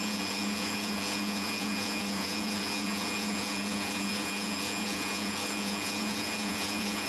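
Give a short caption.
Bosch stand mixer's motor running steadily at speed, its whisk beating egg whites and sugar into meringue in a stainless steel bowl. A constant low hum with a slight regular pulse.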